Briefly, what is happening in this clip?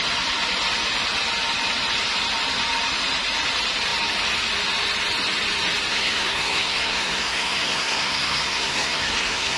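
Sawmill band saw ripping lengthwise through a teak log: a steady, dense hiss of the blade cutting the wood over the running machine, with a faint steady whine.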